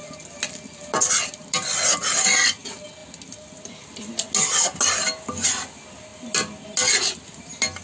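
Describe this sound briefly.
Metal spatula stirring and scraping chicken pieces in an iron kadai.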